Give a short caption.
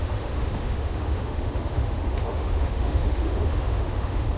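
Wind buffeting the microphone: a steady, fluctuating low rumble, with a few faint clicks.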